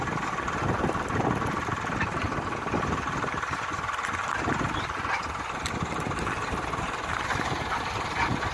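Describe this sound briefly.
Diesel tractor engine running steadily.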